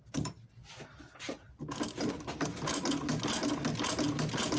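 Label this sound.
sewing machine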